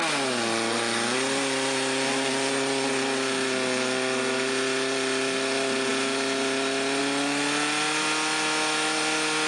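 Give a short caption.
Portable fire pump engine running at full throttle while pumping water into the attack hoses.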